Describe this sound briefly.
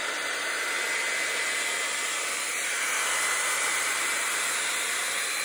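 Handheld hair dryer running on its cool setting: a steady rush of blown air with a faint high whine, swelling and easing as it is moved around.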